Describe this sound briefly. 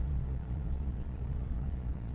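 Wind buffeting the microphone: a loud, steady low rumble with no break.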